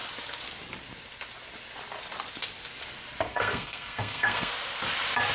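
Diced Chinese sausage and cured meat sizzling in a wok, stir-fried with a spatula from about halfway in. Scraping strokes and a few sharp knocks of the spatula against the pan sound over the sizzle.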